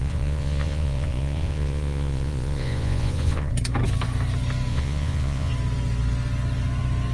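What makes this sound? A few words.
power window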